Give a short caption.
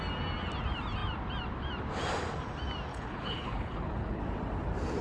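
Birds calling in a quick series of short high chirps over a steady low city rumble.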